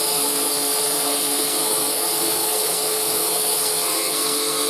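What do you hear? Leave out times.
Parkside PMB 1100 A1 metal-cutting bandsaw.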